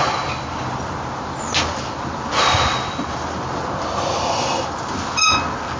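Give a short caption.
A lifter's forceful breaths under a heavy barbell during a set of paused bench presses.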